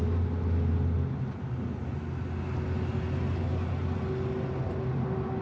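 A car driving at highway speed, heard from inside the cabin: a steady low drone of engine and road noise.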